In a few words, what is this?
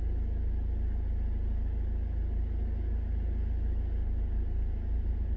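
car wipers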